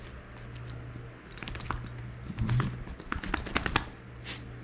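A small dog moving about with its front paws up on a person's lap: a quick run of light clicks and taps, bunched from about one and a half seconds in to about three and a half seconds in, with a short hiss near the end.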